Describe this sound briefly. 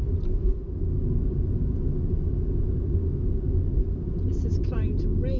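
Steady low rumble of a car's engine and tyres on the road, heard from inside the moving car's cabin.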